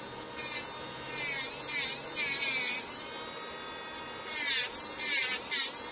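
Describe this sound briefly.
Electric nail drill (e-file) running with a steady whine while its bit grinds on a nail, in repeated bursts of high, scratchy filing noise whenever the bit bears on the nail.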